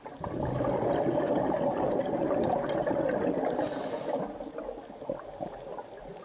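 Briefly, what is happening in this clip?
Scuba diver breathing through a regulator underwater: a short hiss on each inhale.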